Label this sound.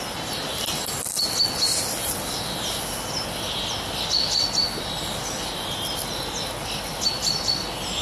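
songbird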